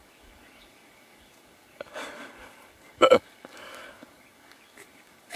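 Two soft scrapes of a striker drawn down a ferrocerium rod over tinder, about one and a half seconds in and again about three and a half seconds in. Between them comes a short, sharp vocal sound, the loudest thing heard.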